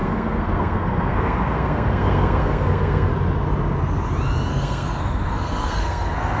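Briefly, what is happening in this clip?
GEPRC Cinelog 35 cinewhoop quadcopter flying, the whine of its ducted propellers rising and falling in pitch again and again as the throttle changes, over a steady low rumble.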